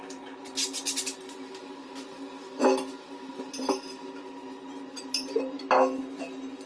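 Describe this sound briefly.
Ceramic toilet being handled and set down on a tiled floor: sharp clinks and knocks of hard ceramic on tile.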